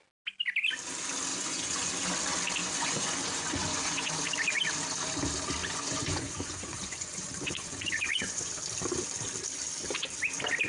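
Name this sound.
bird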